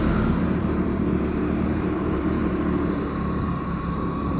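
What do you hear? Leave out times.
Road vehicle engine running steadily at cruising speed, with tyre and wind noise.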